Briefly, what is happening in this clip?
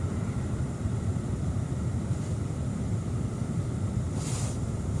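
Car engine idling steadily, a low rumble heard from inside the cabin while the car waits at the drive-thru window.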